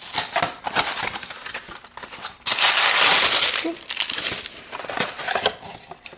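Crinkled kraft paper wrapping and a cardboard box rustling and crinkling as a candle is unwrapped, with scattered small clicks and scrapes and one loud stretch of crinkling about two and a half seconds in.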